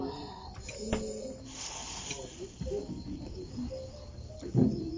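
Close mouth sounds of eating noodles, with short sucking and chewing noises, a small click about a second in and a hissy slurp around two seconds in. Insects trill steadily and faintly in the background.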